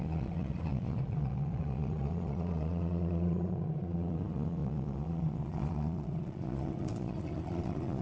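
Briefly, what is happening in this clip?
Built, propane-fed 350 cubic-inch V8 of a Blazer-based rock crawler running at low revs as the rig crawls slowly over boulders, with the engine note shifting a little now and then.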